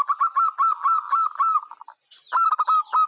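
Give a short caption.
Zebra dove (perkutut) singing: about ten phrases, each a rapid run of short staccato cooing notes.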